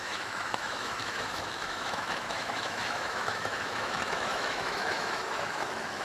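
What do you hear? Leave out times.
Model railway train running along the track, heard close up from a camera riding on a wagon behind a model Class 31 diesel: a steady whirring rumble of wheels and motor, with a few sharp clicks.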